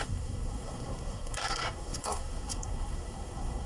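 Small metal cleat bolts and parts being handled and set down on a wooden bench: a short rustle and a sharp click around the middle, otherwise quiet handling.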